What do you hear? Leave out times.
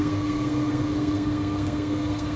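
Countertop blender motor running steadily on a thick ice-cream mix while a spoon pushes the contents down.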